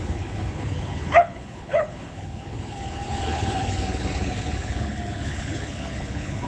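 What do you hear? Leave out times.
Steady low rumble of street traffic.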